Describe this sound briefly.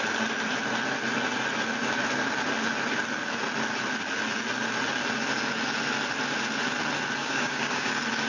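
Countertop blender motor running steadily at full speed, with a steady high whine, as it purees pineapple skin, spices and a little water into a seasoning paste.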